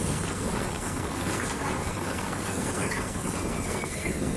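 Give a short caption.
Truck-mounted borewell drilling rig running steadily as water gushes and splashes up out of the borehole around the drill pipe, a steady hissing rush over a low engine hum. The well is yielding strong water at about 360 feet.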